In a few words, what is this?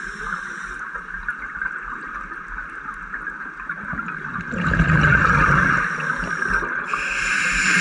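scuba regulator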